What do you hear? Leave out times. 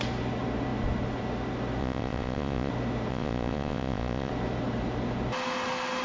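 TIG welding on aluminized steel exhaust pipe with a Fronius MagicWave 230 inverter welder.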